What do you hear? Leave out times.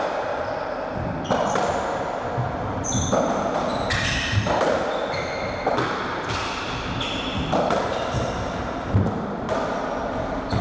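Racketball rally on a squash court: repeated sharp smacks of the ball off the rackets, the walls and the wooden floor at an irregular pace, echoing in the enclosed court.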